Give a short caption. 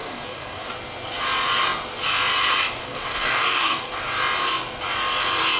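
Woodturning lathe running, with a hand-held turning tool cutting into a spinning wooden blank.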